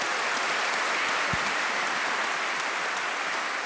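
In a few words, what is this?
applause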